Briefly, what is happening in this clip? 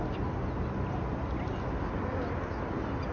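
Steady low rumble of outdoor airport ambience, with birds chirping faintly.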